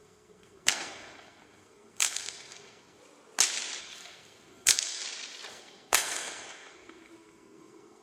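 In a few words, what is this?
whip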